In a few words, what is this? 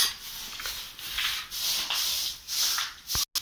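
handling noise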